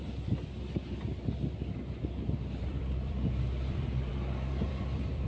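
An engine running steadily with a low hum, with scattered knocks and rattles throughout.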